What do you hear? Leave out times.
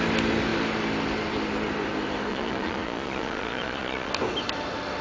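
Distant engine drone with a steady rushing hiss.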